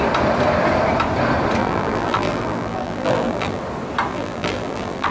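Disc-type tool magazine of a vertical machining center turning in reverse, giving regular sharp clicks about twice a second over a steady machine hum.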